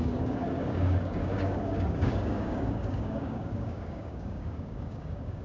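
Vintage A1-class electric tram rolling past on street rails, a low rumble of motors and wheels that swells and then fades as it moves away. A couple of sharp clanks come about one and a half seconds in.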